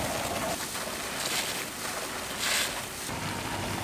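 Wind rumbling on the microphone over open pond water, with two short bursts of noise about a second apart.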